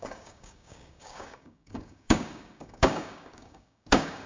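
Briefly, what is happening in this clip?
Plastic snap-fit locking clips of a Samsung 7100-series TV's rear cover popping loose as the case is pried open with an opening tool. A series of sharp snaps and knocks, five of them loud, with fainter ticks between.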